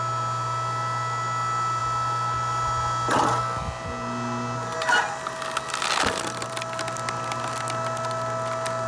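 Hydraulic log splitter's motor humming steadily. A few wooden knocks come between about three and six seconds in as a log is set on the bed. Then the wood crackles and splinters as the ram pushes the log into the wedge.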